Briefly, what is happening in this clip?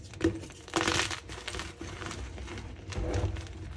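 Dyed gym chalk blocks crushed and crumbled in bare hands: irregular sharp cracks as pieces snap, with gritty crunching and crumbling between them.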